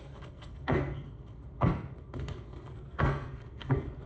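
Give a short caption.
Tarot cards being shuffled by hand.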